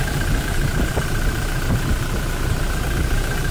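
Toyota Innova Crysta diesel engine idling steadily, with a thin constant whine over the low running note. It started only after WD-40 was sprayed into the air intake, which the mechanic takes for an injector problem: the injectors are not getting enough diesel pressure to start, though once started the engine keeps running.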